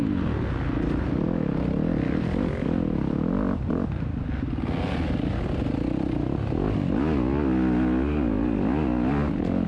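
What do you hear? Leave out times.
Enduro dirt bike engine being ridden hard off-road, the revs rising and falling continually as the rider works the throttle and gears, with rattling and scraping from the bike.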